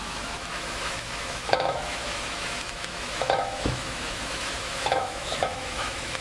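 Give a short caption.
Sliced mushrooms and peas sizzling in oil in a pot while a spoon stirs them, with several short ringing clinks as the spoon knocks against the pot.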